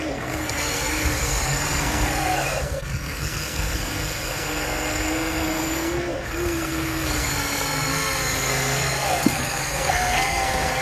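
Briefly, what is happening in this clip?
A small electric motor whining, its pitch wavering up and down.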